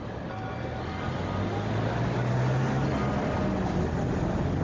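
Street traffic with a motor vehicle's engine running close by, a low steady hum that grows louder about two seconds in and stays loud.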